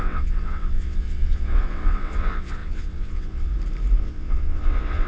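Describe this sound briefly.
A Can-Am XMR ATV's engine runs steadily ahead while it tows a plastic trash can lid over snow, with the lid hissing and scraping across the snow and wind rumbling on the microphone.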